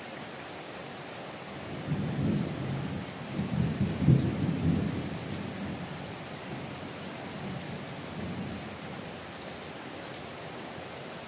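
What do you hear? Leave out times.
Heavy rain falling steadily on corrugated metal roofs and leaves.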